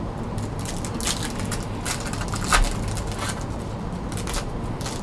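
Foil wrapper of a trading-card pack being torn open and crinkled by hand: faint, scattered crackles, with one sharper snap near the middle.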